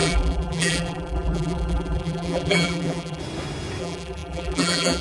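Metal forks and spoons clinking against ceramic plates while eating: five sharp clinks spread over a few seconds, some with a brief ring.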